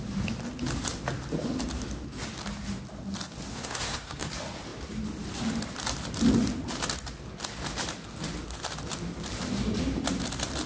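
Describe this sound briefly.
Megaminx being turned fast by hand in a speedsolve: a dense, irregular run of plastic clicks and clacks as its faces are flicked round.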